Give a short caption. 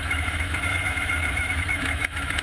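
Vintage supermodified race car's engine running hard under racing load, heard from a camera inside the open cockpit. It is a loud, steady drone with no big changes in pitch.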